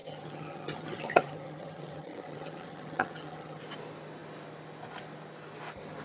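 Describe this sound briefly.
Kitchen clatter: scattered light clinks and knocks of dishes and utensils.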